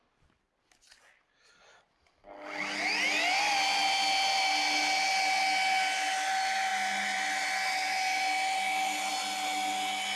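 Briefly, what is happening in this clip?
Rotary car polisher with a foam pad polishing car paint.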